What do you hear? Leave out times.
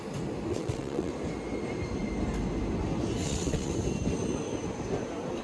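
Indian Railways passenger coaches rushing past close alongside on the next track.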